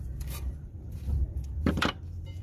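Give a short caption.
Metal clinks and knocks of tools and suspension parts being handled while the lower ball joint is lined up to the lower suspension arm.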